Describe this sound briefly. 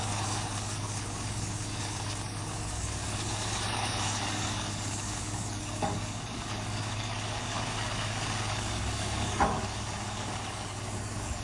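Heavy diesel engine of a wheel loader running steadily, with a few sharp knocks.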